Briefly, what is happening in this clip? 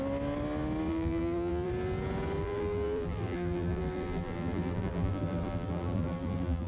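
Sport motorcycle engine accelerating hard.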